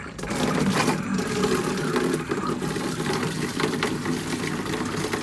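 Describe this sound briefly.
Water running from an outdoor standpipe faucet into a plastic watering can, a steady filling sound.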